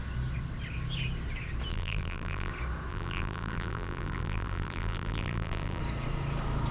空軍廿二村, North Dist., Hsinchu City - Under the big banyan tree
Under the big banyan tree, Baseball sound, The sound of birds, Binaural recordings, Sony PCM D100+ Soundman OKM II